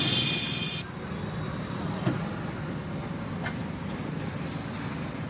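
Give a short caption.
Steady street traffic noise.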